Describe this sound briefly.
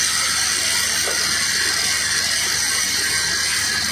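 Stick welding with a 316 stainless steel electrode on stainless pipe: the arc crackles and hisses steadily.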